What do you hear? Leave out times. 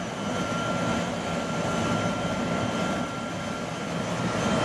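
Aircraft turbine running steadily: a rushing noise with a constant high whine.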